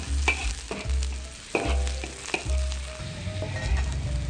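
Food sizzling as it fries in a pan, stirred with a utensil that clicks and knocks against the pan many times.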